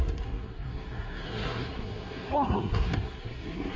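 Bike tyres rolling over a hard ramp surface, a steady low rumble with the bike's rattle, heard close from a rider-mounted camera. Sharp clicks and knocks come near the start and again about three seconds in, as the bike rides up a steep banked wall.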